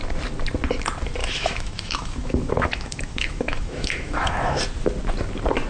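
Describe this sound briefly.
Close-miked chewing and mouth sounds of someone eating soft cream sponge cake: a steady run of small wet clicks and smacks.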